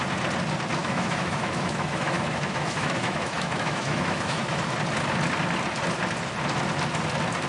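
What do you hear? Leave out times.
Heavy rain falling on a metal roof: a steady, dense hiss of rain dotted with countless sharp little ticks of drops hitting the metal.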